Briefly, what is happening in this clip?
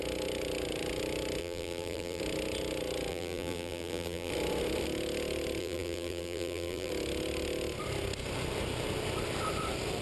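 Go-kart's small petrol engine running under the driver, its note rising and falling with the throttle as the kart laps the track.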